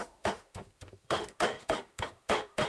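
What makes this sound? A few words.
meat cleaver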